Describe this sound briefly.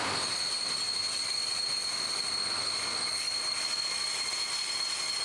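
Two DB class 218 diesel-hydraulic locomotives draw a passenger train into the platform. The train's noise grows as it approaches.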